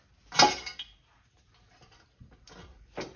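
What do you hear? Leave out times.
Intermittent knocks, clicks and clanks of a cast intake manifold being worked loose and lifted out of a diesel engine bay, hard parts bumping against the engine and wiring.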